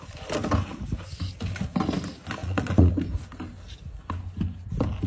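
A husky playing with a plastic water bucket: irregular knocks and scrapes as the bucket is shoved and rolled across the ground, along with the dog's own play noises. It grows busier and louder near the end.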